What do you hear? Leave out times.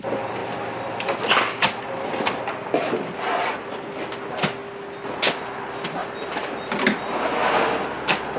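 A shovel scraping and slapping wet mortar out of a wheelbarrow, in a run of short scrapes and clicks.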